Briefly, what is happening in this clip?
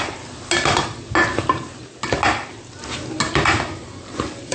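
Plastic spatula stirring cooked macaroni in a metal pot, with irregular scrapes and knocks against the pot.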